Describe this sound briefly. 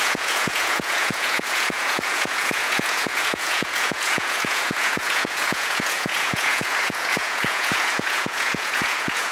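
Audience applause.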